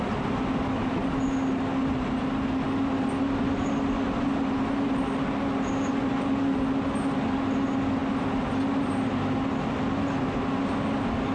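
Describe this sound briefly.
Tigercat 610E skidder's diesel engine running steadily as the machine drives.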